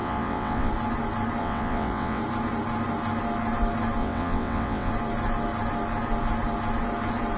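Steady electrical hum over a background hiss, with a faint knock about half a second in.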